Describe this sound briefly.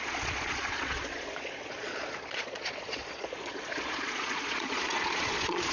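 Water from a Keene Mini Max high banker rushing steadily over its grizzly bars and sluice, with scattered clicks of rocks and clay knocking on the metal bars as they are worked through by hand.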